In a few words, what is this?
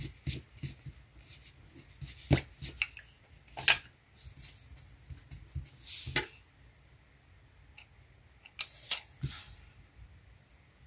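correction tape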